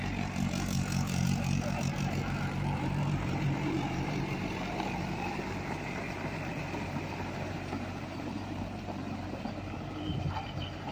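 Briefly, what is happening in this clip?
Mahindra Arjun 555 DI tractor's four-cylinder diesel engine running steadily under load as it drives a rotavator through a flooded paddy field.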